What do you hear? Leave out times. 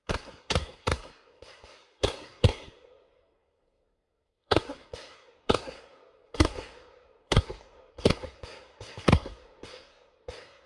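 Competition pistol fire during a practical shooting stage: shots in quick pairs and short strings of two to four, separated by pauses while the shooter moves to new positions, each crack trailing off briefly.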